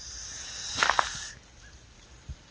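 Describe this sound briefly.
Bull snake hissing defensively at a cat.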